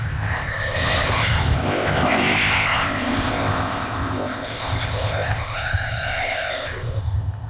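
Small radio-controlled model helicopter flying: rotor buzz and motor whine rising and falling in pitch as the throttle changes, fading about seven seconds in as it climbs far away.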